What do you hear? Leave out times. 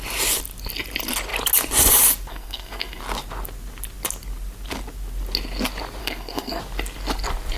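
Close-miked eating of a cold noodle salad with vegetables.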